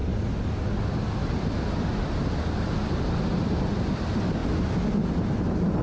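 Small open-topped river cruise boat's engine running steadily with water washing along the hull and wind on the microphone; the low drone grows fuller for a few seconds while the boat passes under a low concrete bridge.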